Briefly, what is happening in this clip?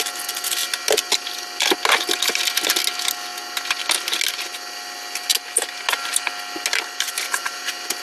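Clatter of boxes and cleaning tools being moved and handled while tidying a room.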